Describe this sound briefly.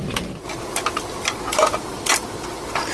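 Irregular light clicks and plastic taps as a refrigerator's inverter control board is worked loose and lifted out of its plastic case.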